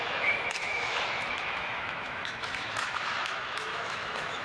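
Ball hockey play: scattered sharp clacks of sticks and ball on the playing floor over steady background noise, with a thin high tone held for the first couple of seconds.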